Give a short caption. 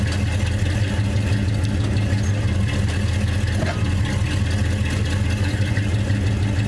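Drivetrain of a 1978 Chevrolet C10 running, with the driveshaft spinning the 12-bolt rear differential: a steady, loud mechanical drone with a fast rhythmic beat. It is the grinding from inside the differential that the owner blames on pinion backlash that has backed off, and suspects of causing internal damage.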